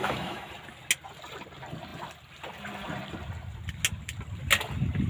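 Sea water sloshing against the side of a wooden fishing boat, with a few sharp clicks or knocks, the loudest near the end.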